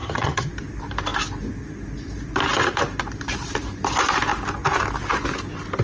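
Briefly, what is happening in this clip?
Unboxing handling noise from a smartphone's cardboard retail box and the phone's protective wrap: irregular clicks, taps and rustles, with a few louder knocks spread through.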